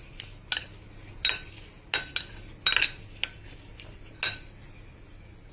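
Metal spoon clinking against the sides of a small bowl while stirring olive oil with chopped basil and rosemary: a series of separate sharp clinks, roughly one or two a second, the loudest about four and a half seconds in.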